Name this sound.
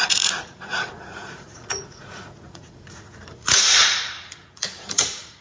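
rifle action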